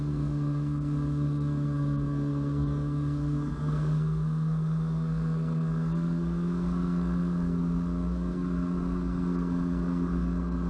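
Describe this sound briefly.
Personal watercraft engine running at steady cruising speed.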